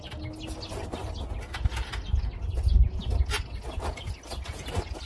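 Scattered light clicks and rattles of wire shelves being handled and set onto a thin metal greenhouse frame, over a low rumble of wind on the microphone that peaks about three seconds in.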